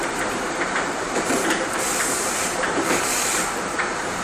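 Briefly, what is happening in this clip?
Korail Mugunghwa-ho passenger train running, heard from inside its last coach: a steady rumble of wheels on rail with irregular clicks and knocks.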